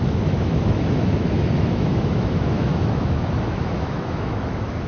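Ocean waves breaking and rushing, with wind rumbling on the microphone. It is a steady low rush that eases a little near the end.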